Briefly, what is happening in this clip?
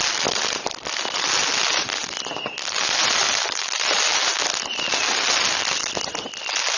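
Firecrackers going off in rapid crackling volleys.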